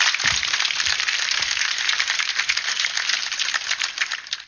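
Audience applauding with a dense patter of claps, fading out near the end.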